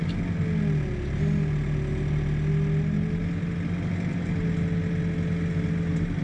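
Excavator's diesel engine running steadily while the boom and bucket are worked into a footing hole, heard from inside the operator's cab. The engine note dips briefly about half a second in, then settles back.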